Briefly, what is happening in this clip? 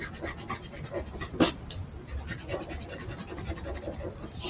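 Pencil on drawing paper, faint quick short sketching strokes.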